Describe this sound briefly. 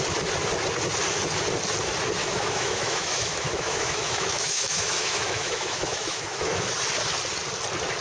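Wind blowing across the microphone over choppy open water, a steady rushing noise.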